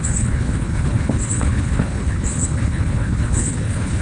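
An insect, cricket-like, chirps steadily: a short, high double chirp about once a second, over a low outdoor rumble. Three faint clicks come in the middle.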